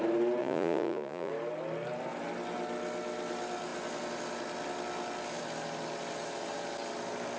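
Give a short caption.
Kmart bench grinder running, a steady motor hum with several pitched tones, as a rusty bayonet handle is held against the spinning wheel.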